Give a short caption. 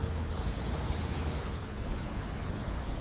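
Steady outdoor rumble with a hiss, like distant road traffic, with no distinct single events.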